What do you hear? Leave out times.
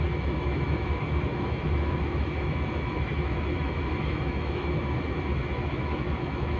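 Pakistan Railways diesel-electric locomotive under way, heard from the locomotive itself: a steady engine drone mixed with the running noise of the train on the rails.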